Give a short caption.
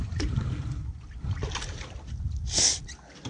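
Wind rumbling on the microphone while fishing gear is handled in a small boat, with scattered knocks and clicks.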